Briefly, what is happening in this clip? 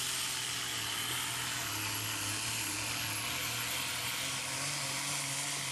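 Ford tractor's diesel engine running at full throttle while pulling a weight sled.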